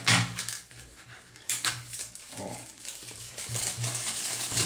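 Plastic shrink wrap being torn and pulled off a cardboard box, crackling and rustling in irregular bursts.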